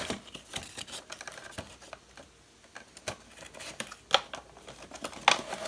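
A cardboard toy box with a clear plastic window being opened by hand: irregular clicks, taps and scrapes as the tucked top flap is worked open, with two sharper knocks about four and a half and five and a half seconds in.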